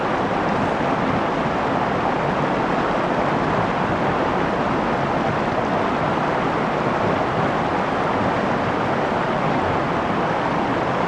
Sound effects > Natural elements and explosions
River Pöhla / Fluss Pöhla
The River Pöhla between Brettmühle and Königswalde in Germany.
rush, flowing, water, river, field-recording, rushing, flow